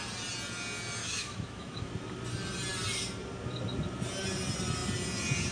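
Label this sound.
wiring handling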